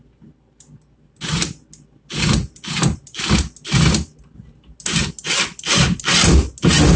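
Cordless driver running in short trigger bursts, about two a second, as it drives a screw for a cabinet-door soft-close hinge into wood. The bursts start about one and a half seconds in, pause briefly about four seconds in, then resume louder.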